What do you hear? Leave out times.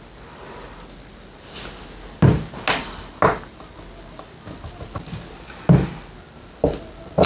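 Scattered single clicks and knocks of small parts and tools handled on a wooden table.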